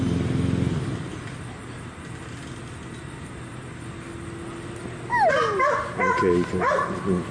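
A puppy whining and yipping in high cries that slide down and up, starting about two-thirds of the way in after a quiet stretch.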